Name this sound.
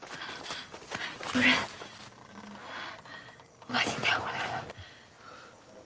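human voice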